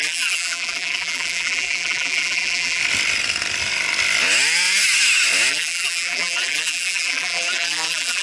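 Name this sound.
chainsaw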